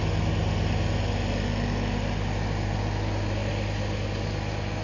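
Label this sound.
riding mower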